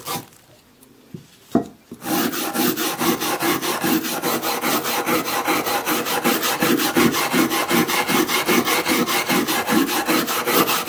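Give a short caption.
Small hand wire brush scrubbed rapidly back and forth over a rusty steel hand-plane iron, scouring off rust. A few short scrapes come first.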